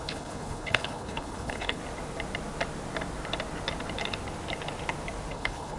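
Light, irregular metallic clicks and ticks, a few a second, as the screw holding a falling ball viscometer's metal-capped glass tube in its stand bracket is turned by hand.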